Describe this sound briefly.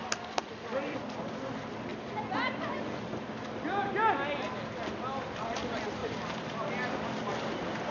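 Shouting voices from the pool deck and water over a steady wash of splashing and wind noise.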